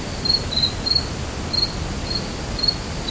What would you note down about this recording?
Recording near where the Council Bluff Trail crosses a shut-in tributary of the Black River